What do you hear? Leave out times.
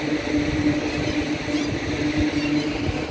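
A steady low mechanical hum with a constant drone.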